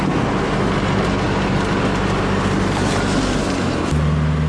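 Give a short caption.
Diesel van engine and road noise heard from inside the cab, a steady drone while cruising in fifth gear.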